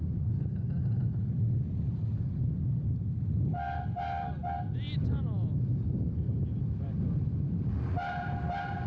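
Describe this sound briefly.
Steady low rumble of a vehicle driving down a winding road, road and wind noise.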